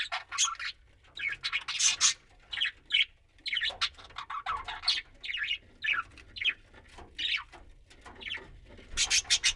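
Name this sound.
budgerigar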